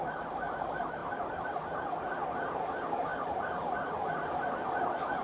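Police siren in a fast yelp, its pitch sweeping up and down about five times a second, heard from inside a moving patrol car with road and engine rumble beneath.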